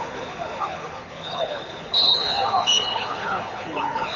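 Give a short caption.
Wrestling-arena ambience: many voices of coaches and spectators shouting across a large hall.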